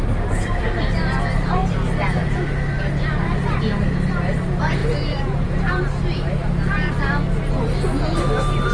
Fu Hsing Kang MRT station - Waiting